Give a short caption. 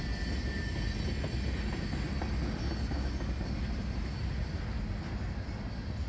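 Freight train of tank cars and covered hoppers rolling past close by: a steady low rumble of wheels on rail with clacking and thin, high wheel squeal.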